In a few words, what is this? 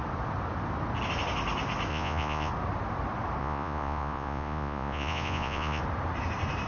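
birds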